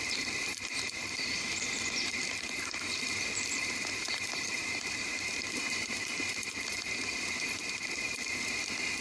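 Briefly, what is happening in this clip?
Wood campfire burning, with frequent small crackles and pops from the logs over a steady hiss, and a steady high-pitched drone underneath.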